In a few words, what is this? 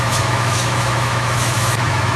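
spatula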